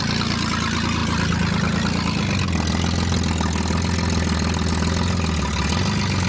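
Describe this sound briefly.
Loud engine of a 1994 Chevrolet Cavalier as the car drives past.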